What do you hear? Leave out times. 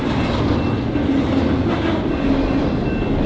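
BNSF freight train cars rolling past, wheels clicking irregularly over the rail joints, with a thin steady high tone running through most of it.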